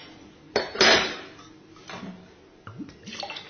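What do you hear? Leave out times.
A glass beer bottle opened with a bottle opener.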